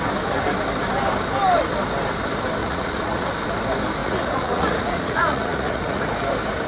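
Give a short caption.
Open-air ambient sound of a rugby pitch: a steady background rumble with a few scattered, distant shouts and calls from players.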